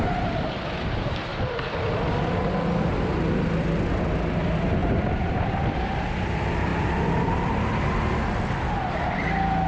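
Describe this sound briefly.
Sodi 270cc four-stroke rental kart engine heard onboard, its note climbing as it accelerates and dropping as it comes off the throttle, over and over through a lap.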